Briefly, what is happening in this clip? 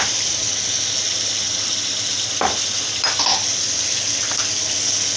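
Minced beef and chicken pieces frying in oil in a pan, a steady sizzle throughout.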